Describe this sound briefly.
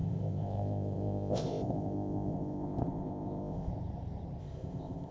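Steady low outdoor rumble with faint bird chirps, and a few sharp clicks.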